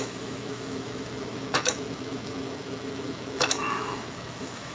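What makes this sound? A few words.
computer mouse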